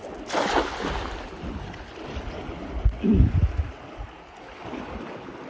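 A cast net lands on the river surface just under half a second in, a short rushing splash as the weighted net hits the water. Steady wind and river noise follow, with a brief falling vocal sound a little past the middle.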